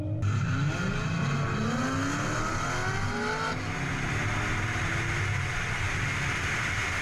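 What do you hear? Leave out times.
Car engine accelerating hard: its pitch climbs, drops back at each gear change and climbs again several times.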